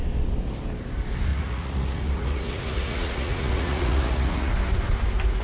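Wind buffeting the microphone of a camera on a moving bicycle while riding, a steady low rumble with rushing hiss that swells midway.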